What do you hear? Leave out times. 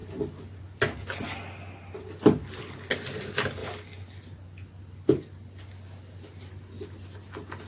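Irregular knocks, taps and clicks of a Roberts R200 portable radio's case being closed, turned over and handled on a tabletop.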